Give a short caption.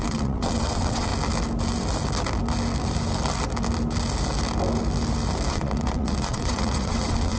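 Electric arc welding on a steel beam: the arc crackles steadily and without a break, over a steady low hum.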